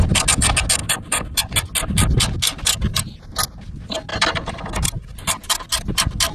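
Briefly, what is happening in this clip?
Ratcheting wrench clicking in quick runs, with short pauses between strokes, as it tightens the nuts on a stainless steel exhaust band clamp.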